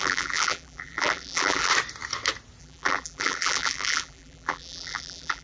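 Folding knife cutting and tearing open a cardboard advent-calendar door, with cardboard crinkling and scraping in short irregular strokes that die down near the end.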